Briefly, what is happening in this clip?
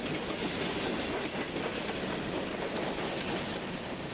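Freight train cars rolling past at close range: steady, loud noise of steel wheels on rail, clicking over the rail joints.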